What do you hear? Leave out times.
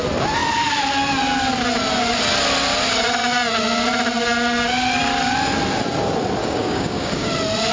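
Electric motors and propellers of an FPV radio-controlled aircraft whining in flight, the pitch rising and falling with the throttle.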